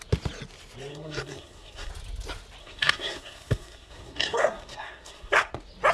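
Several puppies whining and yapping at a chain-link fence, their short yelps coming thicker toward the end. Two sharp knocks of paws against the wire mesh come in among the calls.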